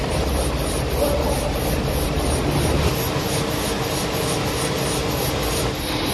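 Metal lathe running, turning a heat-treated steel bench-drill quill back to size: steady machine noise with the turning tool cutting the steel.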